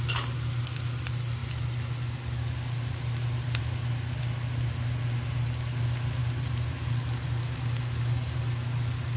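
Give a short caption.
Sliced garlic and ginger sizzling in olive oil in a non-stick frying pan, stirred with a spatula.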